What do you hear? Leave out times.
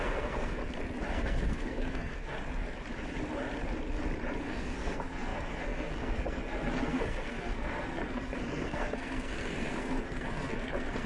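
Mountain bike riding along a dirt singletrack: tyres rolling over dirt and pine needles, the bike rattling over bumps, with wind noise on the microphone.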